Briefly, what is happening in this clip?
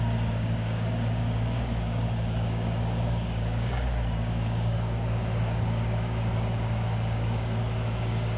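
CAT 302.7D mini excavator's diesel engine running steadily, its tone shifting slightly a few times.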